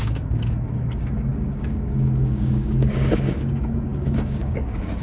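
A car engine running, a low steady hum that rises a little in pitch about two seconds in and stops shortly before the end.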